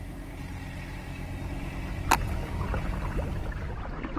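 Low steady hum of a distant engine, with a single sharp click about two seconds in.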